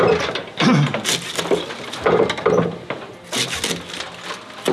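Irregular clicks, taps and rustles as a handmade broom of broomcorn is handled and worked on a wooden workbench.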